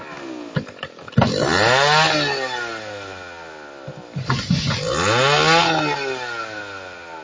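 Two-stroke chainsaw cutting into a large tree trunk, revved twice about three seconds apart: each time the engine speeds up sharply, then winds down slowly.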